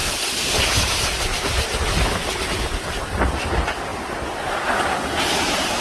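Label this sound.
wind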